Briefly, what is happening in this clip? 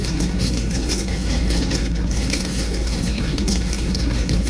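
Plastic packaging of a diamond painting kit crinkling softly as it is handled and turned over.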